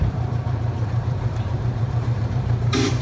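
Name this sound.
train horn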